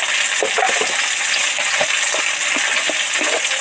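Tomatoes deep-frying in hot oil: a steady sizzling hiss with scattered small pops and crackles.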